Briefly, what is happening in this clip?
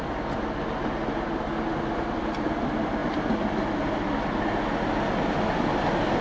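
Class 73 electro-diesel locomotive running on its diesel engine as it moves past.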